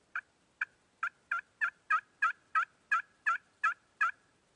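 Turkey pot call worked with a wooden striker, sounding a run of about thirteen hen yelps that come faster and grow louder, then stop about four seconds in.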